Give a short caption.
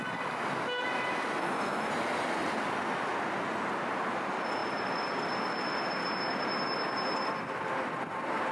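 Busy city street traffic.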